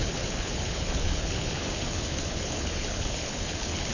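Heavy thunderstorm rain pouring steadily onto pavement and a flooded road, a dense even hiss.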